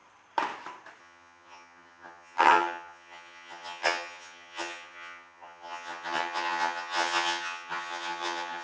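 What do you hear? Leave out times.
A cardboard shipping box being opened by hand.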